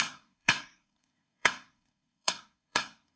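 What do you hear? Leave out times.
Hand hammer striking a hot round bar on an anvil while forging.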